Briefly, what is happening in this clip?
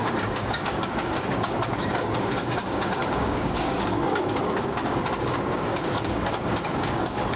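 Miniature zoo train running steadily, its wheels clicking and clattering over the rails under a constant rumble of running noise, heard from an open passenger car.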